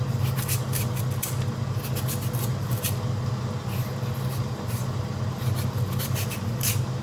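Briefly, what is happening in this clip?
Kitchen knife peeling a sweet potato.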